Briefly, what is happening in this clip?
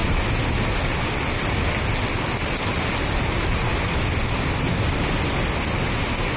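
Steady rain falling on garden plants and leaves, an even, unbroken hiss with fine drop ticks throughout.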